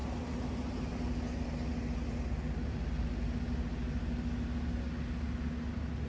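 A steady low mechanical rumble with a constant low hum, unchanging throughout.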